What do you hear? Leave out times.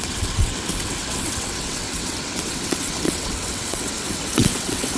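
Cooking at a pot.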